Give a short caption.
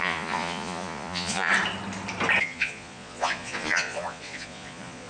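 Hands splashing and swishing in water in a galvanized tin washtub, with drips and small knocks.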